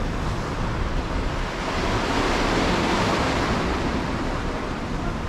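Sea surf washing in steadily, one wave swelling louder and breaking about halfway through, with wind rumbling on the microphone.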